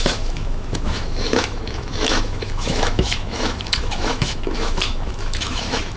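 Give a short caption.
People eating by hand: crunchy bites and chewing, with many sharp, irregular crunches.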